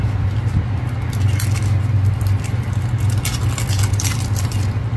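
Cellophane wrapping crinkling and small clicks of a cardboard box being handled as an eyeshadow compact is unpacked, in scattered short bursts, over a steady low hum.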